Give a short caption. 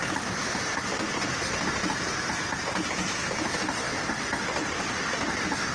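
Passenger train coaches rolling past close by.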